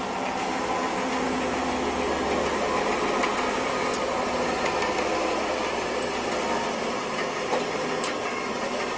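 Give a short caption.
An old 20-inch Davis and Wells bandsaw running with a steady hum, its motor and blade turning.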